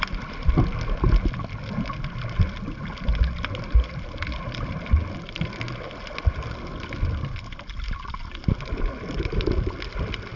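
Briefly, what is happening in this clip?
Muffled water sound picked up by a camera held underwater while snorkeling: water moving against the camera, with many irregular low thumps and scattered faint clicks.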